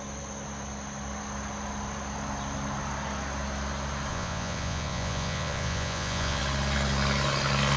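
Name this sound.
insects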